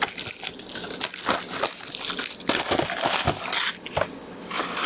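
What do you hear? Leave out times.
Hands opening a hobby box of trading cards and tearing into the card packs: crackling cardboard and the crinkling, tearing of plastic pack wrappers, with many small clicks.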